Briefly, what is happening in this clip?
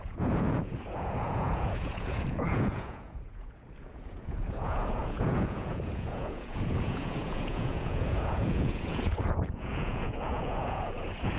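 Wind buffeting the microphone over breaking shore-break waves and water splashing around the rider, in loud uneven surges.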